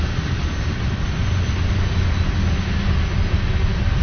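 Freight train cars rolling past on the track: a steady, loud low rumble of steel wheels on the rails.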